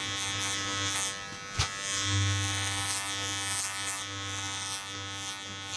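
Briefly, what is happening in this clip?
Electric hair clippers running with a steady buzz.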